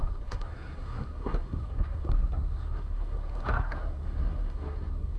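A vehicle's engine idling, heard from inside the cabin as a steady low rumble. A few short knocks come over it, the loudest about two and a half seconds in.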